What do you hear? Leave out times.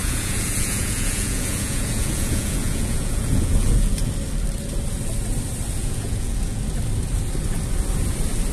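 Inside a car driving at speed through heavy rain: rain on the windscreen and roof and tyres on the wet road make a steady hiss over a low rumble.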